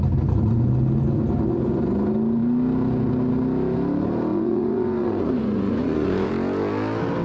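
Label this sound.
car engine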